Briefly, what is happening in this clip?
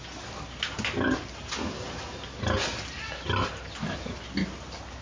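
Domestic pig grunting now and then, with scattered knocks and clicks among the grunts.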